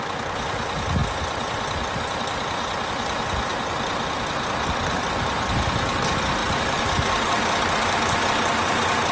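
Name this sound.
truck engine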